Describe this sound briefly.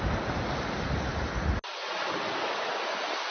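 Surf washing onto a pebble beach.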